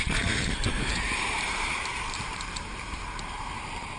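Wind and road noise on an action camera mounted outside a moving car, a steady rushing that slowly fades. A few knocks in the first second as the camera is handled.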